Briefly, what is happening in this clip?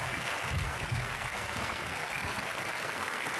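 Large crowd applauding steadily.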